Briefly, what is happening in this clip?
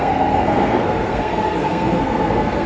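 Keisei Skyliner electric train pulling out and accelerating along the platform.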